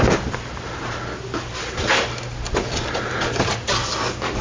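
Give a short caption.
Knocks and light scraping of a fabric-covered pressboard rear deck panel being handled on a workbench.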